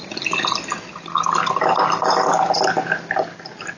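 Hot water being poured from a kettle into a small ceramic kyusu teapot over loose sencha leaves: a faint, splashing trickle that grows a little about a second in and stops shortly before the end.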